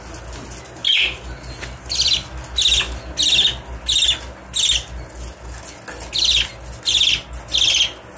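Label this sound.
budgie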